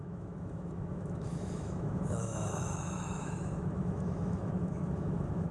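Steady road and engine noise heard from inside a car cabin at highway speed on a wet road, a low rumble throughout. About two seconds in, a brighter hiss rises and lasts a little over a second.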